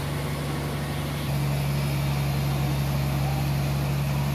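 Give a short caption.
Band sawmill running with a steady, deep mechanical hum while the blade cuts a slab from a suar wood log.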